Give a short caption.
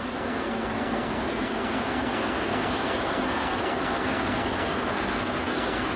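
Rubber-tyred Montreal Metro train pulling into the station, a steady rumble and hiss with a motor tone that falls in pitch as the train slows.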